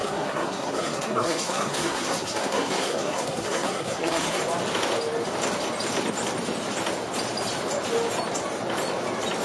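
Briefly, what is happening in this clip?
Cabin noise of a King Long KLQ6116G city bus under way: the engine and road noise run steadily, with many small rattles and clicks from the body and fittings.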